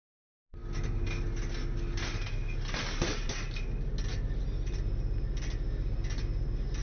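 Stainless steel rolling ball sculpture running: steel balls clicking and rattling along the wire tracks, with metallic clinks and a few short ringing tones, over a steady low hum from the motor-driven spiral lift. The sound cuts out for about half a second just after the start.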